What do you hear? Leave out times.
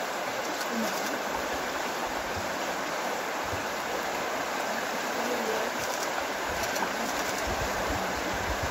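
Steady rush of a shallow river running over rocks.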